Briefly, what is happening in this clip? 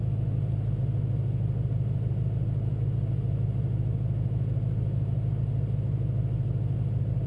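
Truck engine idling steadily, a constant low drone with no revving.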